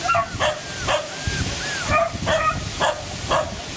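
Beagle puppy yipping and barking repeatedly in high, sharp yelps, about two a second.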